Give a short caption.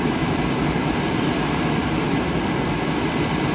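Jet engines of the Blue Angels' F/A-18 Super Hornets idling on the ramp: a loud, steady roar with a constant whine.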